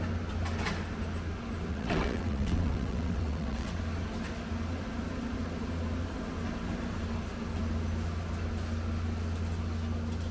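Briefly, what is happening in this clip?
Excavator's diesel engine running steadily, with scattered clanks and bangs of scrap metal being handled.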